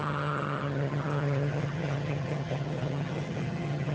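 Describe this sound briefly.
Cars driven hard on a racetrack passing one after another, engines revving with rising and falling pitch.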